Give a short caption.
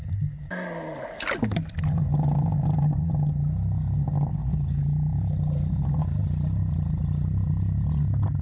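Water heard through an underwater camera as a swimmer moves through it: a muffled low rumble with scattered clicks and bubble pops.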